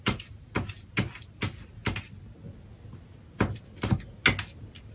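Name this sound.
cat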